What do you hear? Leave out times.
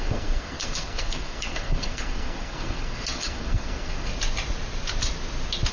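Computer keyboard keys being typed: short, irregular clicks in runs with brief pauses between them, as lines of a BASIC program are entered.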